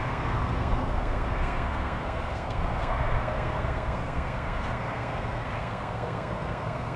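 Steady low background rumble, with a few faint metallic clicks of brass hose fittings being handled about two and a half seconds in.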